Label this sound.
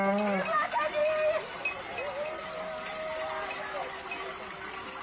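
noisemaker horn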